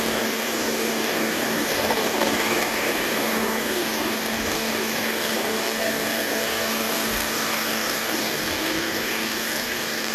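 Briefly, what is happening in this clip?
Robot vacuum cleaner running as it moves along the floor: the steady whirr of its suction fan and brushes over a constant low hum.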